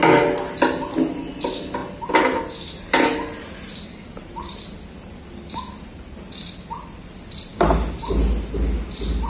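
A cricket trilling steadily throughout, with faint short chirps about once a second. Over it, a few sharp clicks and knocks in the first three seconds and a low thud near the end as the plastic fuel pump assembly is handled and lifted out of the motorcycle's tank.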